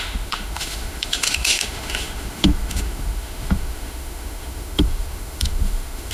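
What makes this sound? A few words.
air rifle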